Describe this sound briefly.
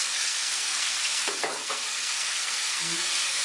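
Chopped tomatoes sizzling loudly in hot oil with browned onions in a wok as a spatula stirs them.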